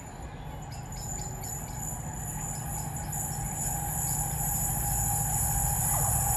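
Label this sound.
diesel locomotive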